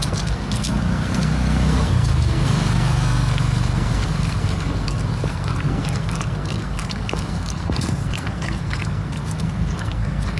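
Puppies shifting about on concrete: scattered small clicks and scrapes from claws and paws, over a steady low rumble.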